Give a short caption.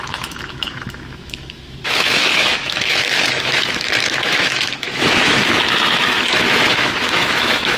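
A stainless steel tumbler is set down on a countertop with clinks and knocks. Soda is poured into it with a faint hiss.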